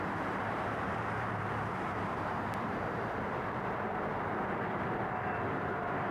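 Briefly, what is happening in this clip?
Boeing 777-300ER's GE90 turbofan engines on final approach with the gear down: a steady jet rumble that grows slowly louder as the airliner nears.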